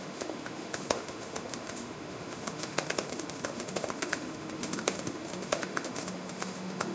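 Fingers typing on a laptop keyboard: a fast, irregular run of light key clicks.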